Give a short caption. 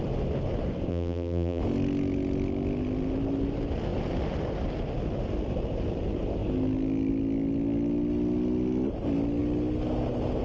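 KTM 690 SMC R's single-cylinder engine through a Wings aftermarket exhaust, ridden hard: it revs up again and again with rising pitch, snaps down at quick gear changes, drops back off the throttle into corners and pulls hard again.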